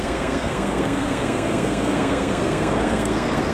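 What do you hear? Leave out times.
Road traffic noise.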